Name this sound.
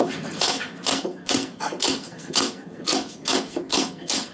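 nail gun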